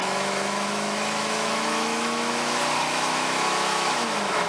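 A motor-vehicle engine accelerating, its pitch climbing slowly, then dropping and climbing again about four seconds in.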